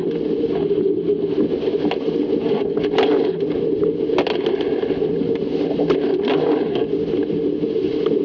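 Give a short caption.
Fireball racing dinghy planing at speed through choppy water: a steady rush of water and wind buffeting the camera, with irregular sharp slaps of waves and spray against the hull.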